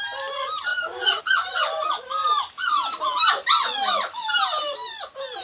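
Beagle puppies whining and squealing together, many high cries at once that rise and fall in pitch, with one louder yelp about three seconds in.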